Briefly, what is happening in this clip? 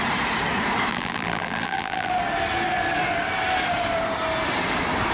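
BLS MUTZ double-deck electric multiple unit (Stadler KISS) approaching and passing at speed. The rush of wheels on rail builds to a loud passage with whining tones that slide down in pitch and a run of regular wheel clicks.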